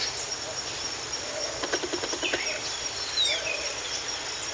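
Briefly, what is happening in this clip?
Outdoor ambience: many short bird chirps and calls over a steady high-pitched insect drone.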